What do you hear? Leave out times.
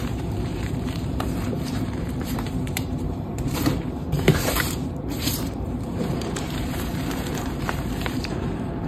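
Gloved hands crushing and crumbling dry, dusty reformed gym chalk: gritty crunching with scattered small snaps.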